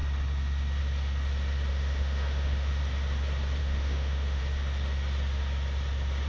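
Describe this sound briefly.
Fire truck engine running steadily with a low drone and a faint steady whine, working to supply water to the aerial ladder's stream.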